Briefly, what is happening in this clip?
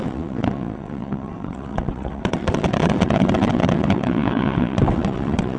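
Aerial fireworks shells bursting in a rapid string of sharp bangs.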